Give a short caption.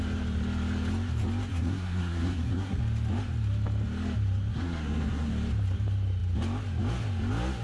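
Honda Talon X side-by-side's parallel-twin engine running through an aftermarket Evo Performance exhaust. It repeatedly revs up and drops back as the machine accelerates and eases off.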